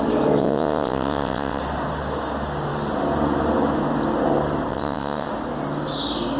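A steady low engine drone with a slow pulsing beat, with a few bird chirps about four and a half seconds in.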